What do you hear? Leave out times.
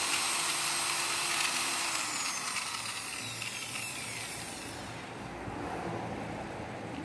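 Two corded 100 V electric drills run free with empty chucks, one after the other.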